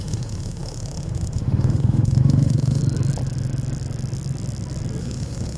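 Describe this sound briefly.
Motorbike engine running with road and traffic noise while riding.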